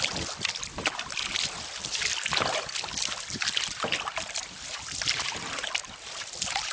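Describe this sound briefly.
Single-blade wooden canoe paddle strokes.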